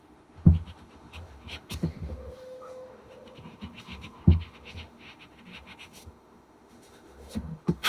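Pastel pencil scratching on gesso-coated watercolour paper in short strokes, with two sharp low knocks about a half and four and a half seconds in and a louder, longer scratching rush near the end.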